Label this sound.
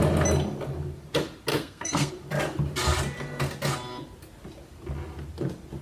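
sewing machine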